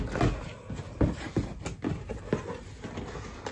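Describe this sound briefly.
Cardboard shipping box being opened by hand.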